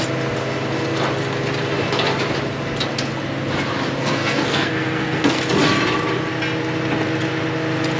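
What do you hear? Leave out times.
Scrap material handler's diesel engine and hydraulics running steadily while its grapple pulls scrap metal off a wooden-decked trailer, with scattered clanks and scrapes of metal on metal.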